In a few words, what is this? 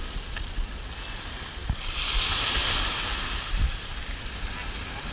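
waves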